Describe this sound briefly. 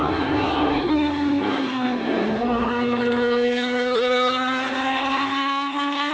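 Race car engines at high revs, the pitch climbing through the gears and dropping at each shift, one car after another passing trackside.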